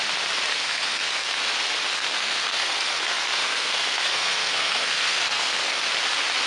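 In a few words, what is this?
rain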